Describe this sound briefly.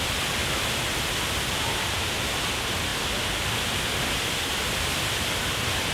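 Waterfall rushing steadily: a continuous, even noise of falling water that does not change.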